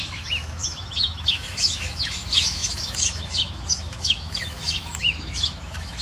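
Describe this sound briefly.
Northern cardinals chirping.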